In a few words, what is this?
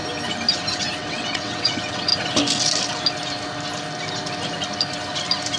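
store ambience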